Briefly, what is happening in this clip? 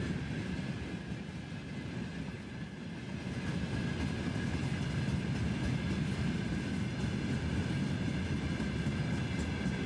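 Freight train of railway tank cars rolling past.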